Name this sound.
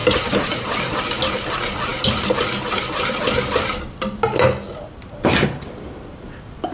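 whisk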